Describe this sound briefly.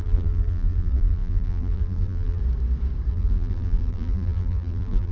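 Rainy city street ambience: a steady low rumble of traffic under a light hiss of rain.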